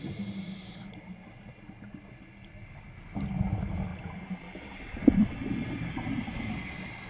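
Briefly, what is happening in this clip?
Scuba diver breathing through a regulator underwater: three short hissing inhalations and, between them, rumbling bursts of exhaled bubbles.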